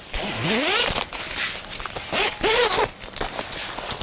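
Zipper on a quilted puffer coat being pulled in two runs, about half a second in and again near three seconds, the pitch rising and falling with each pull.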